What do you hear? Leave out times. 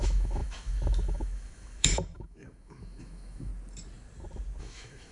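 Socket ratchet clicking in short runs as bolts are backed out of a hydraulic pump's charge pump cover, with metal-on-metal clinks.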